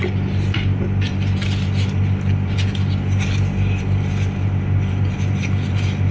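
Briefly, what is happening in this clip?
Light handling noises.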